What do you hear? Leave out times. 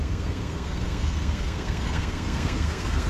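Wind buffeting the microphone: a low, unsteady rumble over an even hiss.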